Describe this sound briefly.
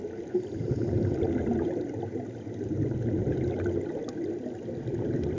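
Air bubbling underwater from surface-supplied diving helmets.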